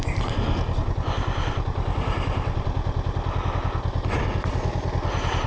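2022 Honda CB500X's parallel-twin engine idling with a steady, even, rapid pulse.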